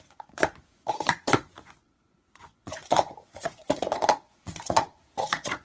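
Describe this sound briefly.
Plastic Speed Stacks sport-stacking cups clacking against each other and the mat as they are quickly stacked into pyramids and brought back down, in fast runs of clicks with brief pauses between.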